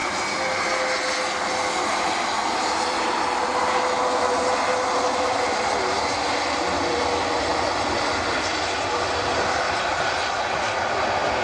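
The four Europrop TP400-D6 turboprop engines and propellers of an Airbus A400M running as it rolls along the runway: a loud, steady drone with a whine that drifts slightly lower in pitch.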